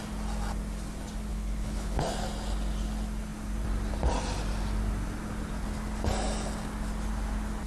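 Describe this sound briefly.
Hand embroidery.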